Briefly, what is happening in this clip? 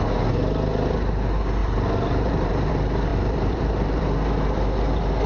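Motor of an amusement-park track ride car running steadily, heard from the open driver's seat as the car drives along its guided track.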